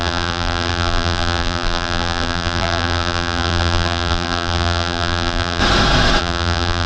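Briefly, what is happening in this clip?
A loud, steady hum and hiss that never changes.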